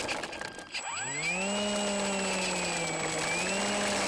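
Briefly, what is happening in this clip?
Icon A5 RC model airplane in flight, heard from its onboard camera: loud rushing of air and motor noise over the microphone.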